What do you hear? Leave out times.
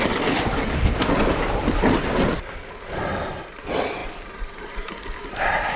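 Mountain bike rolling fast down a dirt trail: tyre noise with the bike rattling and knocking over bumps.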